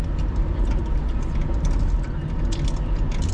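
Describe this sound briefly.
Steady low rumble of engine and tyre road noise inside a car cruising at about 65 km/h, with scattered faint ticks.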